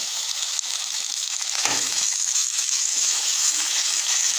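Raw pork frying in hot oil in an enamel saucepan, a steady sizzle, while a metal spoon stirs and breaks up the meat, with one short knock about two seconds in.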